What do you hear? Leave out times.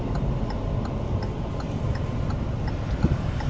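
Car's turn-signal indicator ticking in a steady, evenly spaced tick-tock inside the cabin, over the low hum of the engine as the car moves slowly forward.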